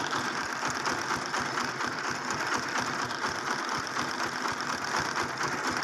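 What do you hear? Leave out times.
Homemade farm truck's engine running steadily, with a fast, even chugging beat that does not rise or fall.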